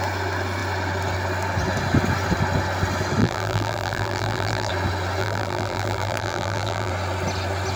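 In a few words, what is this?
excavator engine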